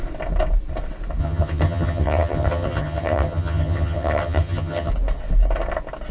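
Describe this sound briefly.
Small pieces of polymer clay being stirred and tossed by fingertips on a glass work mat, giving many faint, irregular clicks and taps as the alcohol ink is mixed through them. A steady low hum runs underneath.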